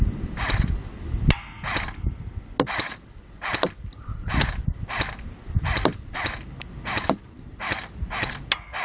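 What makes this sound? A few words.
airsoft rifle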